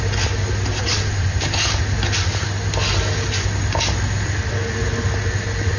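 Orzo toasting in hot olive oil with a soft steady sizzle, while a wooden spatula stirs it and scrapes the pan now and then in short strokes, over a steady low hum.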